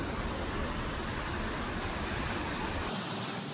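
Steady rushing noise of wind buffeting the phone's microphone over surf on a sandy beach; the low rumble of the wind drops away about three seconds in.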